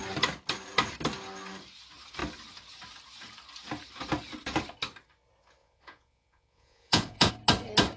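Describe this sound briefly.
Stick blender running on low in soap batter.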